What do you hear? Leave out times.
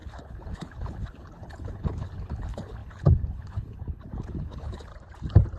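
Water slapping and lapping against a plastic kayak's hull as it moves over choppy water.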